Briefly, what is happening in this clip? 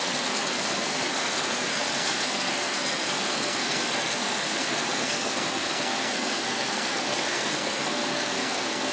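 Pasta production line machinery running: a steady mechanical drone with a few faint steady hums in it.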